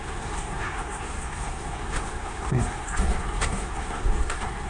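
Handling sounds as whole fish are laid into a container of salt: one sharp thump about halfway through, then several lighter taps and clicks. A steady low hum runs underneath.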